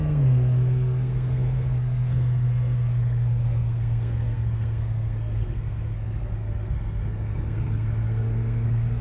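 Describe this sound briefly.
Car engine running steadily with road and tyre noise, heard from inside the car's cabin.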